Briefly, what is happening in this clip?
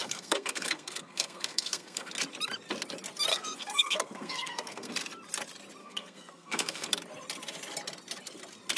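Fired clay pots clinking and knocking against one another as they are lifted off a pile in a kiln, in quick, irregular clatters with an occasional scraping squeak.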